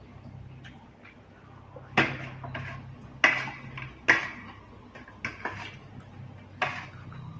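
Metal spoon and fork clinking and scraping against a plate while lifting and stirring rice noodles in curry sauce: about six sharp clinks, the loudest between two and four and a half seconds in, over a low steady hum.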